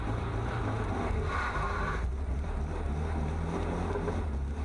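Steady low rumble of a car engine running.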